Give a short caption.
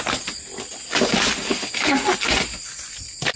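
Steady high-pitched chorus of forest insects.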